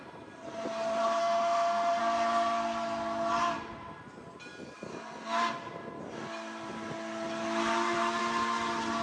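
Steam whistle of Frisco 1630, a 1918 Baldwin 2-10-0 locomotive, blowing the grade-crossing signal: a long blast, a short toot and another long blast, each a chord of several steady tones.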